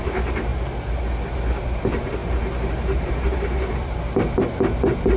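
Small paintbrush scratching and dabbing paint on paper, with a quick run of about seven taps near the end, over a low steady hum.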